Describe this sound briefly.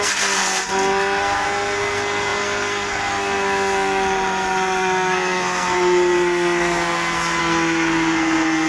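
Grass chopper driven by a 1 HP electric motor, running and chopping elephant grass. It gives a steady whine whose pitch drifts slowly lower.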